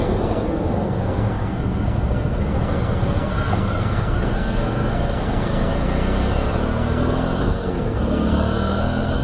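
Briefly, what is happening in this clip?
Motorcycle engine running under way as the bike pulls onto the highway and gathers speed, under a steady rush of noise.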